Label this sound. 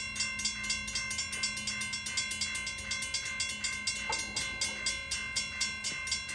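crossing bell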